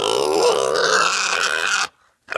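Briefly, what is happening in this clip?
Russian wild boar squealing.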